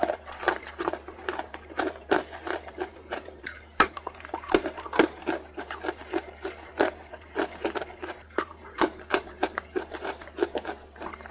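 Close-miked biting and chewing of white chalk: quick, dense crunches several times a second, over a steady low hum.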